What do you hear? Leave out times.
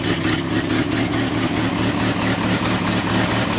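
The 1974 Ford F600 dump truck's engine idling steadily at low revs.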